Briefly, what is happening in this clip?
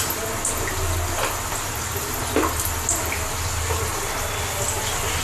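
Hot oil sizzling steadily around a chicken kozhiyada deep-frying in a kadai, with a few light clicks of a perforated metal skimmer touching the pan as the pastry is turned and lifted out.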